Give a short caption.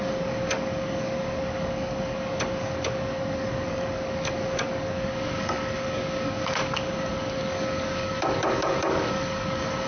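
A ratchet wrench clicking in several short runs of rapid, even clicks, the later runs longer, as it is worked on the riding mower's wiring. A steady faint hum sits underneath.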